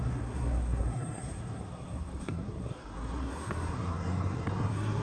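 Steady city street traffic noise: a low rumble of passing and idling road vehicles, with a few faint ticks about a second apart.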